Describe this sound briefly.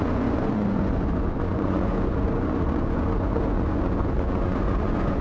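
Race car engine and tyre noise heard from inside the stripped, roll-caged cabin while driving on track.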